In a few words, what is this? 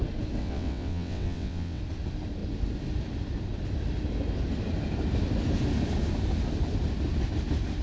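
freight train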